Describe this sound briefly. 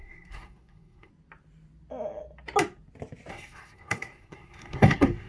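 Wooden dresser drawer being opened and handled: scattered knocks and clicks of the wood and its brass pulls.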